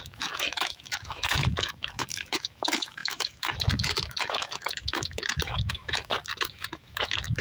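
A loaded donkey walking, its hooves clopping and crunching on dry, stony ground in an uneven run of sharp knocks. Low rumbles come and go underneath, loudest near the end.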